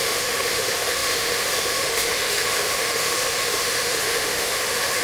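Chicken masala sizzling steadily in an open aluminium pressure cooker on the stove, a constant even hiss.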